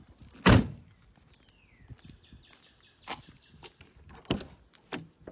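One heavy thud about a second in, then a few sharp clicks as a car door handle is pulled and the door worked.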